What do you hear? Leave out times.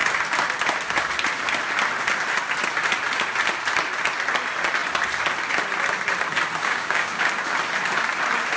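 A large audience applauding without a break, a dense patter of many hands clapping at once.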